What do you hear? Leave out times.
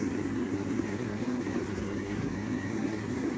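Asphalt paver's diesel engine running steadily at close range, a constant loud drone with a low hum, as the paver lays the bituminous concrete course.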